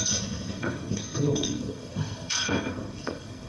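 Dishes and cutlery clinking and knocking as soup is served: a few separate sharp clinks, the loudest a little under two and a half seconds in, with a faint voice in between.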